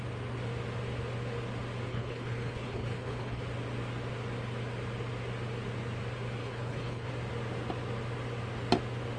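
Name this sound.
machine hum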